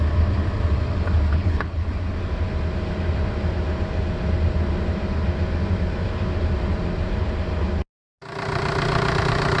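Engine idling with a steady low rumble. The sound cuts out for a moment near the end and comes back with more mid-range clatter as the VW ALH 1.9 TDI diesel idles.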